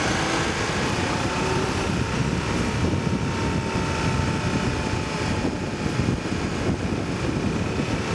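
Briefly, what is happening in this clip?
Motorcycle engine running at road speed, its pitch rising and falling as the bike speeds up and slows through the bends, under steady wind rush on the microphone.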